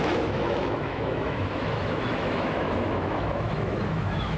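Jet fighter's engines roaring loudly as it flies a display pass overhead. The high hiss thins after about a second, leaving a steady deep rumble.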